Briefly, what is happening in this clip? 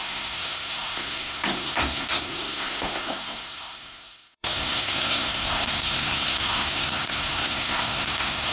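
Chopped bacon frying in a pot.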